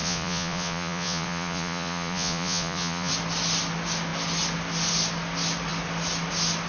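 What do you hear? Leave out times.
Paintbrush bristles brushing black paint across paper.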